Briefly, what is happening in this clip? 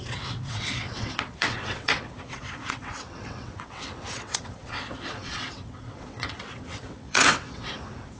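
Soft rubbing and scratching of fibre stuffing being packed into a crocheted amigurumi piece with a wooden stick.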